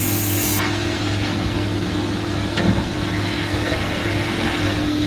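Steady hum of powered-up machine-shop equipment, with a constant low tone under it. A high hiss cuts off about half a second in, and there is a single short click about halfway through.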